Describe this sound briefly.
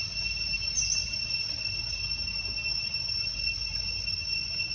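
Steady, high-pitched insect trill from the forest, unbroken throughout.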